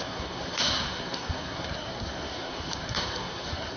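Badminton rackets striking a shuttlecock in a singles rally: a sharp crack about a second in and another just past three seconds, with fainter taps between, over a steady low crowd murmur.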